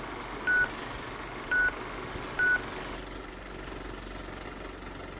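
Vintage film countdown leader effect: a film projector running with a steady clatter and hum, and three short high beeps about a second apart.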